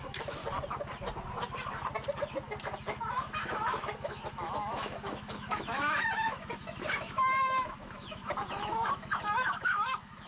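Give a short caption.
Chickens clucking and calling again and again, many short calls overlapping, over a steady low hum.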